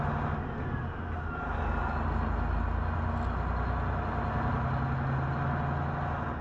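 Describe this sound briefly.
Semi truck's diesel engine running steadily, heard from inside the cab as a loud, even low hum.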